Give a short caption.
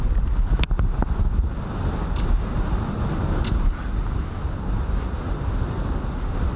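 Motorboat pounding through storm waves: heavy wind buffets the microphone over a steady low rumble, with the hull now and then slapping hard on a wave and spray splashing over the bow.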